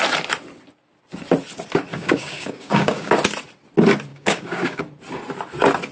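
Plastic bag packaging crinkling and paper sheets rustling as the contents of a cardboard box are handled, in irregular bursts with a few clicks and a knock about four seconds in.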